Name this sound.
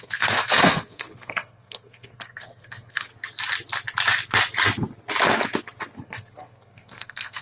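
card pack wrapper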